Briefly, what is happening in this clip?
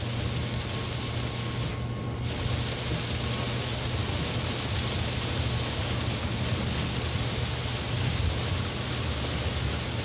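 Heavy rain falling on a car's roof and windscreen, heard from inside the cabin as a steady, loud hiss over the low hum of the engine and tyres.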